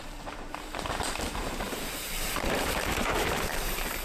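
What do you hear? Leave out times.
Downhill mountain bike coming down a wet dirt forest track: scattered knocks and rattles.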